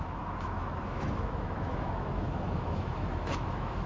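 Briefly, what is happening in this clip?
Steady low outdoor rumble, slowly growing a little louder, with a few faint clicks.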